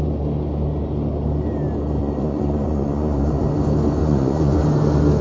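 Ride-on mower engine running steadily at a constant pitch, growing louder as the machine approaches.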